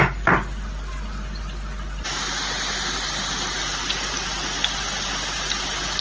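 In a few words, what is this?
deep frying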